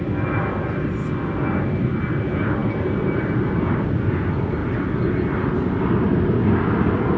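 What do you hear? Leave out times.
An airplane flying over.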